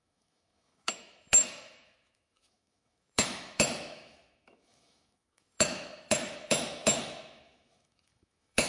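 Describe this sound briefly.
Hammer blows on hot steel over an anvil, coming in quick bursts of two to five strikes, each strike ringing briefly.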